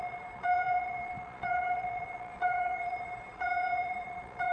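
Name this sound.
crossing bell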